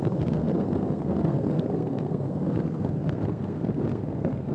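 Wind rushing over the microphone on a moving Hero HF motorcycle, with the bike's engine and road noise underneath.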